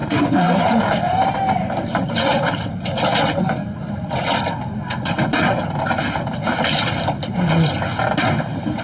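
Water splashing in a plastic basin and hands rubbing wet skin during a healer's cleansing bath, in short irregular bursts, with faint murmured voices now and then.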